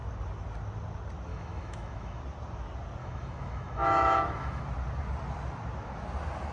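One short toot of a train horn, under half a second long, from an approaching train, over a steady low rumble.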